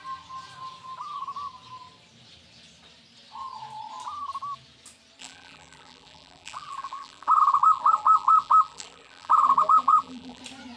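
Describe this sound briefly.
Zebra dove (perkutut) singing: phrases of rapid staccato cooing notes repeated with short pauses.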